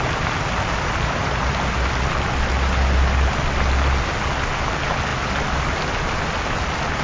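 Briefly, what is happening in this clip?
Busy city street ambience: a steady, dense hiss.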